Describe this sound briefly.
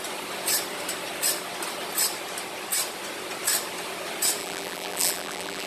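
Automatic bandsaw-blade sharpening machine running.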